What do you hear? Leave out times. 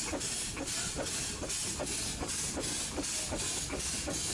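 Steam traction engine under way: its exhaust chuffs in even, rapid beats over a constant steam hiss.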